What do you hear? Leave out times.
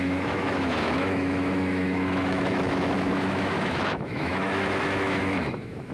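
Boat driven by a 650cc two-stroke jet ski engine running hard at speed. Its note drops and climbs back several times as the throttle is eased and reopened, over a steady rush of water.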